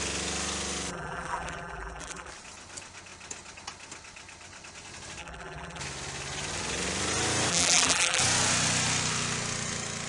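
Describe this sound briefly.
Arctic Cat 700 diesel quad bike's twin-cylinder diesel engine running as it is ridden past on a wet road, its pitch rising and falling, with tyre hiss from the wet tarmac.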